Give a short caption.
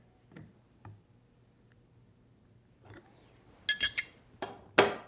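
Light metallic clicks of a wrench working the 1/2-inch collet nut of a plunge router, tightening a straight bit in place.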